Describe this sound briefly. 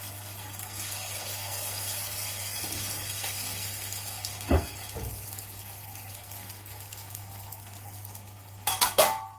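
Batter sizzling steadily in hot oil in the wells of a paniyaram pan.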